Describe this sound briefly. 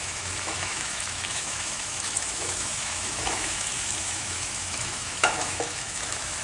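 Steady sizzling of potatoes frying in a non-stick kadai as a spatula stirs a thick coconut paste through them.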